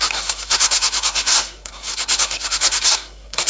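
Sandpaper rubbed in quick back-and-forth strokes along the edge of a paper label, roughing it up so it looks aged. The strokes pause briefly twice.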